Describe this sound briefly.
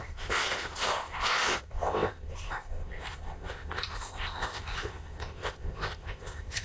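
A person biting into and chewing a moulded block of frozen coloured ice, close-miked: dense crackling crunches throughout, with a few louder, sharper bites.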